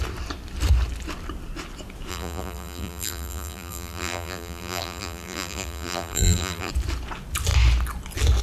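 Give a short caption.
A person chewing a mouthful of lettuce and rocket salad, with crisp crunchy bites now and then. Among them are a few sharp clicks of a metal fork against a ceramic bowl.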